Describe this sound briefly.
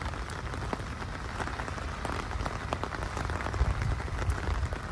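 Steady rain falling on wet pavement and foliage.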